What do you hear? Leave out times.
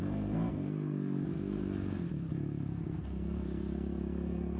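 Motorcycle engine running under way.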